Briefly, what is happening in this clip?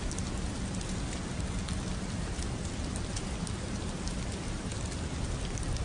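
Steady rain ambience: an even hiss of rainfall sprinkled with many small drop ticks.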